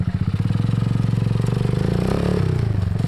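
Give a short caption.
Small dual-sport motorcycle engine running as the bike pulls away along a dirt track.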